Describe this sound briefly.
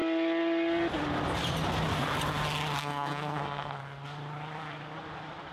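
Rally cars at full throttle, one after another: each engine's revs climb hard through a gear and drop back at every upshift.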